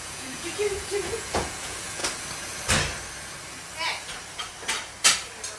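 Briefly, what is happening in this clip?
Pans and cooking utensils clinking and knocking on a stove top in short, scattered clatters.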